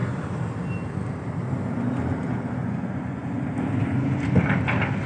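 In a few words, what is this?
car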